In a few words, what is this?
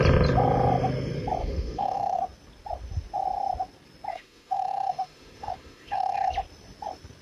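elephant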